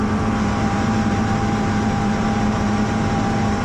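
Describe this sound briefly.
Engine of a stripped, roll-caged race pickup heard from inside the cab during a high-speed run, with wind and tyre noise.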